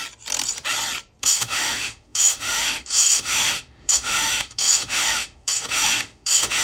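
Round chainsaw file rasping across a saw chain's cutter tooth in repeated hand strokes, a little under one a second with short pauses between. It is cutting the tooth back deeper into the gullet and taking a good-sized chip of metal.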